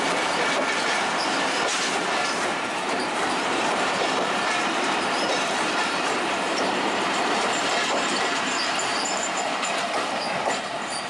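Broad-gauge passenger train coaches rolling past close by: a steady clatter and rumble of steel wheels on the rails with short, faint high-pitched wheel squeals, easing off slightly near the end as the last coach moves away.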